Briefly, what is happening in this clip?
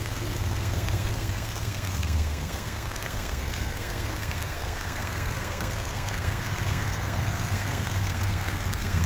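Light rain pattering steadily on leaves and the ground, a fine even hiss with many tiny drop ticks.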